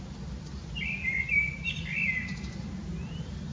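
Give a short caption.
Birds chirping.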